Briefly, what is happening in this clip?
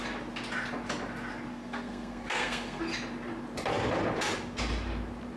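A run of knocks and clatters.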